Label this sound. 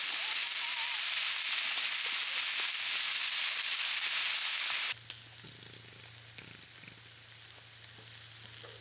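frying steak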